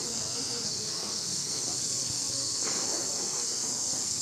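Steady, high-pitched chorus of insects droning without a break, with a faint, brief lower sound about three seconds in.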